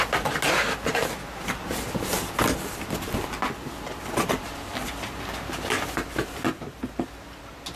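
A cat chewing and tearing at a cardboard box: crackling and scraping of cardboard, with sharp cracks and knocks as the box is bitten and shoved about, thinning out near the end.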